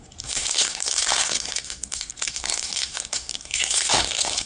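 Foil wrapper of a trading-card pack being torn open by hand, crinkling and crackling, starting about half a second in.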